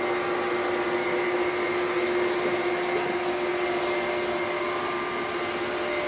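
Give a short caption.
Robot vacuum cleaner running steadily: an even fan whir with a constant motor whine.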